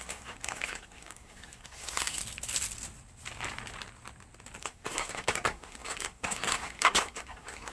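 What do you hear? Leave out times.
Packaging material crinkling as it is handled, in stretches with short pauses between them.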